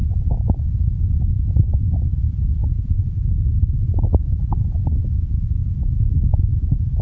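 Hands cupping and moving over the ears of a binaural microphone: a steady muffled low rumble, with small crackling pops and taps scattered through it.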